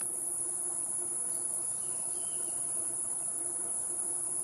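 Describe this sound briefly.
Steady, unbroken high-pitched insect chorus of crickets or similar insects in a marsh.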